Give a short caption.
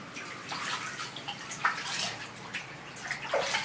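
Water splashing and sloshing in a shallow stainless-steel sink as a cat is washed by hand, in irregular, uneven splashes.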